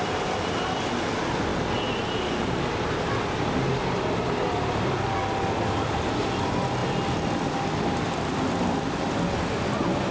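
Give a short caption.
Auto-rickshaws driving through a flooded street, their engines running and their wheels splashing through the water, heard as a steady rushing noise.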